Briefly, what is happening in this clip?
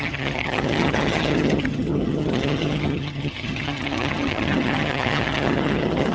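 Wind buffeting the microphone and mountain bike tyres running over a dirt trail at speed, with knocks and rattles over bumps and jumps.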